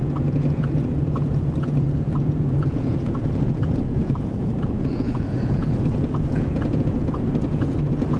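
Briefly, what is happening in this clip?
Steady in-cab noise of a vehicle driving on a gravel road: a constant engine hum under road and wind rumble.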